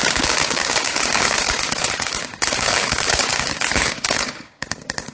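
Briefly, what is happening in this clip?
TNT Magic Seashell fan fountain firework in its crackling phase: a dense run of rapid crackles and pops over the hiss of its spray.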